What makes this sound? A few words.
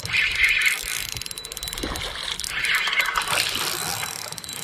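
fishing reel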